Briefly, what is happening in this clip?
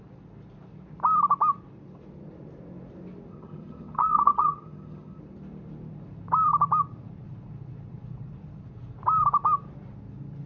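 Zebra dove (perkutut) cooing: short ringing coo notes.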